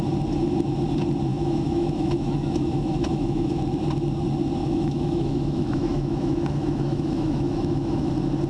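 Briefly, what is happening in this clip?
Jet airliner cabin noise in flight, heard from a window seat: a steady, loud drone of the engines and rushing air, with a constant mid-pitched hum running through it.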